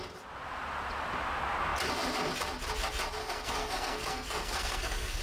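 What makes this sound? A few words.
engine starter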